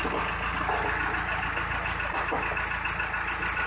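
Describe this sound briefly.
A heavy vehicle's engine idling steadily.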